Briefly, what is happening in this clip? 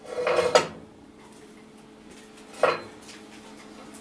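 Electric arc welding on steel: stretches of crackling, sizzling hiss with a few louder bursts, mixed with sharp metal knocks and quick scraping strokes.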